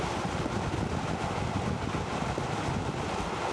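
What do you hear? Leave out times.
Steady wind rush buffeting the microphone at an open carriage window of a moving train, over the train's running noise. The train is hauled by Class 52 'Western' diesel-hydraulic locomotive D1015 Western Champion, which has twin Maybach diesel engines.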